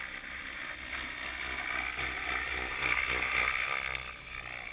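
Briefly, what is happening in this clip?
Radio-controlled model helicopter flying overhead, its motor and rotor whine rising and falling as it manoeuvres.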